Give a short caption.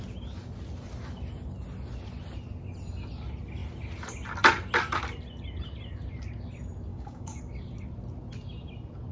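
Small birds chirping over a steady low hum.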